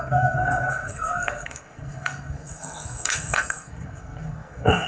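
Cat eating crumbly food off a tiled floor, with a few sharp clicks of chewing; the two loudest come close together about three and a half seconds in. Faint chirping sounds in the first second and a half.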